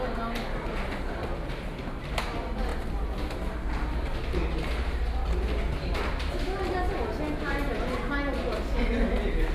中正區黎明里, Taipei City - soundwalk
Pedestrian, Various shops voices, Walking through the underground mall, Walking through the station
Please turn up the volume a little
Binaural recordings, Sony PCM D100 + Soundman OKM II